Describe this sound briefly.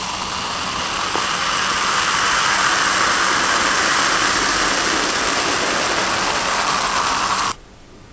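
Cola poured into a glass, fizzing hard as the foam head rises.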